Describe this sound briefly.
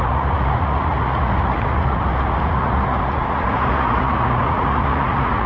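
Steady wind rushing over a bicycle-mounted action camera's microphone, mixed with the noise of cars and trucks driving past in the next lanes.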